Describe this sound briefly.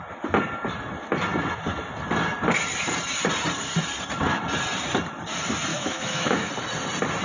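Passenger coaches of the Shalimar Express rolling past close by, a steady rumble with irregular clacks and knocks of the wheels on the rails.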